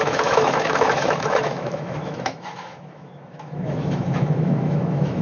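Self-serve soda fountain dispensing: a loud crackling rush that stops with a sharp click about two seconds in, followed by a quieter steady hum.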